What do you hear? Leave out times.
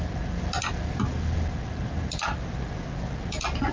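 Computer mouse clicking: scattered single and double clicks, about eight in all.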